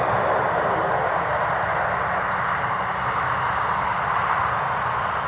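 Boeing 747 jumbo jet's four turbofan engines running steadily at low taxi power as the aircraft rolls along the runway: an even, continuous jet roar with a low hum beneath.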